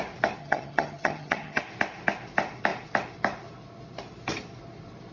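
Chef's knife slicing a white mushroom on a plastic cutting board: quick, regular knocks of the blade striking the board, about four a second for roughly three and a half seconds, then a single knock near the end.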